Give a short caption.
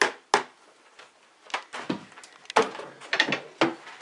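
Irregular knocks, clatters and thumps of household objects being handled and rummaged through, a dozen or more sharp hits spread unevenly with no steady rhythm.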